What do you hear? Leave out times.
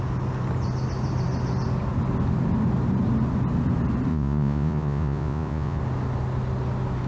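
Steady low hum and rumble, even throughout.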